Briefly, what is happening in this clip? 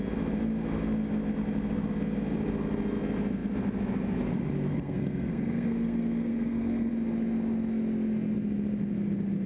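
Sport bike engine and wind noise heard from a helmet camera at highway speed.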